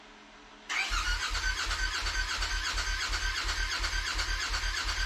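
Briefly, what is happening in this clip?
Polaris RZR Turbo S's 925 cc turbo twin being cranked over on the starter without firing, fuel pump unplugged, to prime oil into the newly installed turbo.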